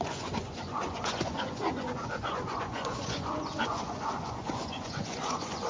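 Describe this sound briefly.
Two dogs, a Rottweiler among them, play-fighting: panting, with many short irregular clicks and scuffles through it.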